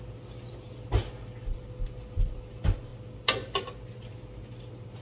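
A metal spoon scraping and tapping against a small mesh strainer and glass bowl while sifting ground powder, giving several short, light clicks at uneven intervals. A steady low hum runs underneath.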